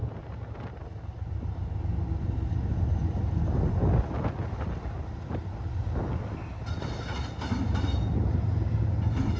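A Canadian Pacific GE ES44AC diesel locomotive passes close by with its engine rumbling, loudest about halfway through. It is followed by loaded covered hopper cars whose wheels clack over the rail joints, with the clacks coming thick and sharp in the last few seconds.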